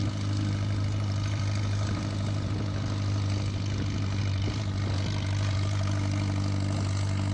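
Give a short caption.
McCormick-Deering Super M tractor's four-cylinder gasoline engine running steadily at an even pitch as the tractor drives down the road, heard from the seat through its open vertical exhaust stack.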